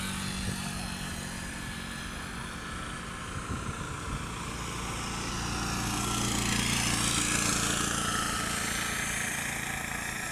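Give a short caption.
Motor vehicles passing on a hill road.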